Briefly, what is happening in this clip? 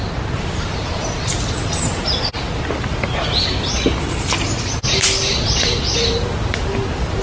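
Wild birds chirping and singing in woodland.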